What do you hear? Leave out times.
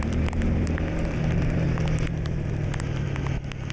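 Bus engine heard from inside the cab, running steadily on the road.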